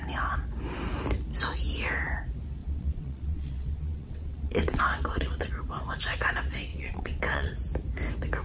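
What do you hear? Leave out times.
A woman whispering to the camera.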